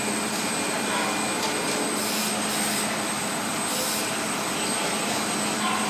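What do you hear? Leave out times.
Steady machinery noise of an automated pancake production line running.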